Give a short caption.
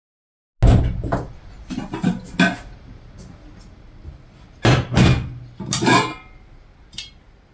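Stainless steel pot and glass lid handled on a ceramic hob.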